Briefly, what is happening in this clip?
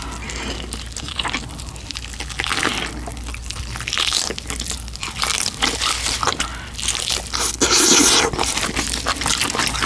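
Close-up eating sounds of a roasted pork knuckle (Schweinshaxe): meat and browned skin torn by hand, bitten into, crunched and chewed.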